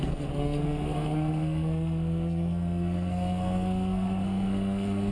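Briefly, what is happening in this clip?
Mk1 VW Golf race car's engine under hard driving, heard from inside the cabin.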